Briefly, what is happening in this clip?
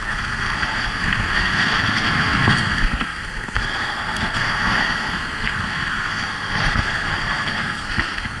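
Mountain bike descending a dirt singletrack, heard from a camera mounted on the rider or bike: a steady rush of tyre noise and wind, with frequent sharp knocks and rattles of the bike over bumps in the trail.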